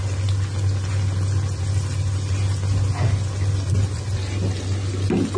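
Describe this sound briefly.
Breaded chicken fillets frying in shallow oil in a wok: a steady sizzling hiss over a low steady hum.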